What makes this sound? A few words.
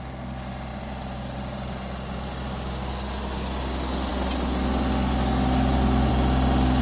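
excavator engine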